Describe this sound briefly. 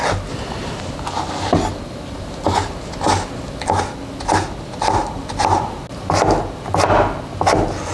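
Chef's knife dicing courgette on a wooden cutting board.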